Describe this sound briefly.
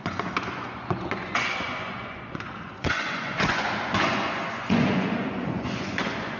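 Ice-rink practice sounds: hockey skate blades scraping and carving on the ice.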